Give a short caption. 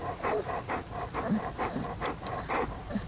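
Young Spanish mastiff puppies suckling at their mother.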